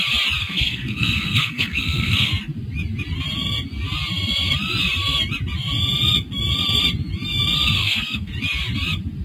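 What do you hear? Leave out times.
Peregrine falcon nestlings begging for food while being fed: a near-continuous run of short, high, repeated calls, over a steady low rumble.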